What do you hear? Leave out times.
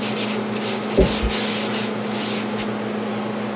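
Chartpak marker strokes scratching across newsprint paper in quick repeated bursts, over a steady low hum.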